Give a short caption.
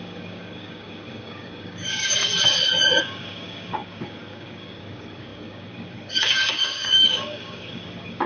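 Meat band saw running with a steady hum, its blade screeching as it cuts through fish.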